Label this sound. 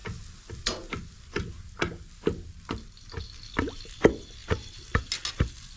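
frying food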